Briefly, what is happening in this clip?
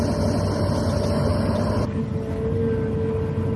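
Diesel engines of hydraulic excavators, among them a Hitachi Zaxis amphibious excavator on pontoon tracks, running steadily while digging in peat mud.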